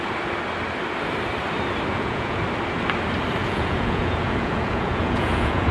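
Steady vehicle noise, an even rumble and hiss that slowly grows a little louder.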